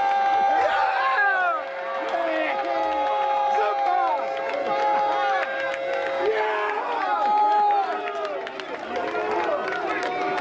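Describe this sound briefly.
A crowd of football spectators cheering and shouting to celebrate a goal, many voices overlapping.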